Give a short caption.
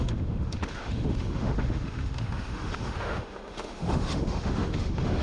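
Mountain bike riding over rough ground: wind rumbling heavily on the microphone, with the bike rattling and knocking over stones.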